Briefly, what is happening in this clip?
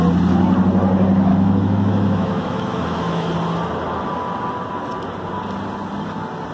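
Street traffic at a city intersection.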